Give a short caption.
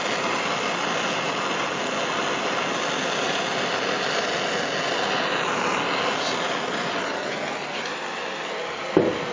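Handheld gas blowtorch burning with a steady hiss as solder is flowed into a fitting on a steel motorcycle fuel tank.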